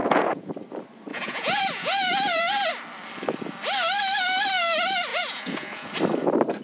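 Chainsaw run up to high revs in two bursts of about one and a half seconds, the pitch rising as each starts and dropping as it ends, with rough knocking and rustling just before and after.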